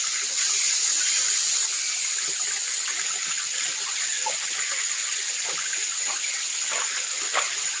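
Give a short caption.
Valley stream running steadily, with many small gurgles and splashes in the flow. A steady high-pitched insect buzz sits above the water.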